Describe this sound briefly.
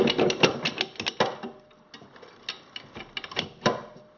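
Irregular clicks and light metallic clatter, in short clusters, as a pressure-washer pump is held against the engine's mounting and its bolts and nuts are worked into place by hand.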